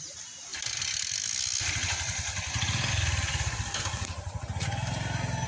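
A small engine starts up about half a second in and keeps running with a fast, even putter, growing fuller and deeper about halfway through.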